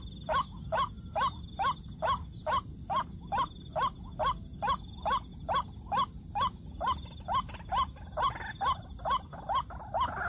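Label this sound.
bird call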